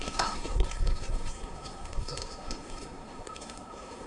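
A hand squeezing and crumbling a handful of plain white gym chalk mixed with baby powder, giving a dense crackling crunch of many small clicks. There is a dull thump about a second in.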